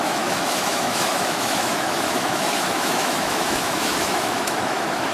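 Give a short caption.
Steady rushing of a shallow stream running over rocks.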